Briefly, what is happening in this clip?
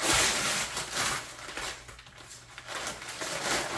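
Gift packaging being handled and opened.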